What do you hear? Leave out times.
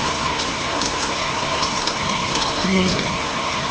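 Banana pieces sizzling steadily in hot oil in a metal wok, with small clicks and pops as metal tongs turn them.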